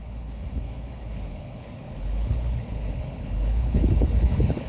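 Low rumble of a car heard from inside the cabin, growing louder about two seconds in, with a run of knocks and bumps near the end.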